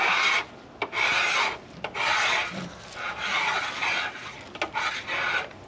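Knife of a hand-turned counterbore cutter scraping metal out of a liner counterbore in a CAT 3406E diesel block, taking a 2/1000-inch cut. It comes as a string of scraping strokes, roughly one a second, with short breaks between them as the tool is turned by hand.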